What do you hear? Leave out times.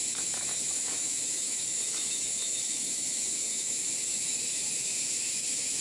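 Insects droning steadily at a high pitch.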